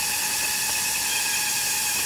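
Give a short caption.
Steady insect chorus: several high droning tones that hold unchanged over a hiss, with a few faint clicks.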